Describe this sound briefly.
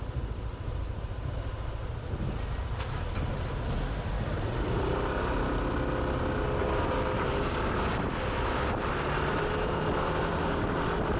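Motorcycle running on the move, with wind rumbling on the microphone.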